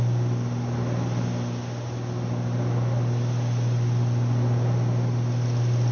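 Cessna 310Q's twin piston engines and propellers droning steadily in flight, heard inside the cabin: a deep constant hum with a hiss over it.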